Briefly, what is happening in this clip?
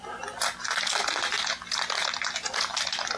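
Thin clear plastic bag crinkling as hands pull it open and work a small plastic figure stand out of it.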